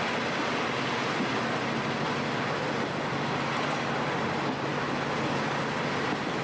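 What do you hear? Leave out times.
KiHa 40 diesel railcar's original DMF15HSA engine running steadily under load, heard from inside the car together with wheel and rail noise.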